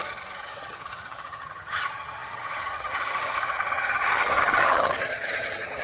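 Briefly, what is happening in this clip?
A 3D-printed RC car's 4370 kV brushless motor whining, with tyre noise on asphalt.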